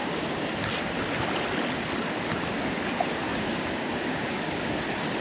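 Shallow mountain river running over stones in a steady rush, with a brief click about half a second in.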